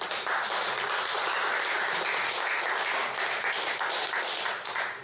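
Audience applauding: many hands clapping, starting suddenly and dying away near the end.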